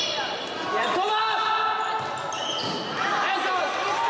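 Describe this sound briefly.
A handball bouncing on a wooden sports-hall floor during play, echoing in the large hall, under steady shouting and calling from players and coaches.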